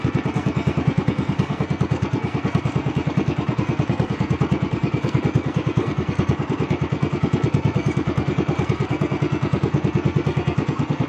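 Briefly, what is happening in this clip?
Outrigger fishing boat's engine running steadily under way, a fast even pulse.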